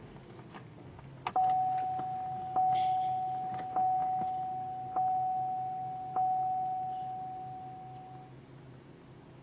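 A click, then a 2004 Cadillac CTS's dashboard warning chime sounding five times, about a second apart, each ding fading away, with the ignition switched on and the warning lamps lit.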